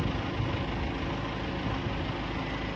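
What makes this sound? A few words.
crossing bell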